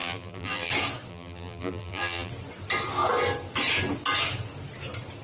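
Metal spatula scraping and knocking against a metal karahi, with irregular strokes about once a second, while chicken and chana dal are stirred and fried together.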